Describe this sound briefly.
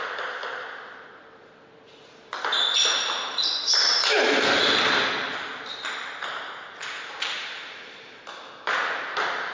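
Table tennis rallies: the ball clicking sharply off the bats and the table in quick runs of hits. There are four bursts of play, with short pauses between points.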